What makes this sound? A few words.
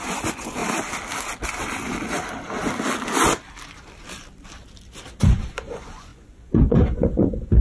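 paper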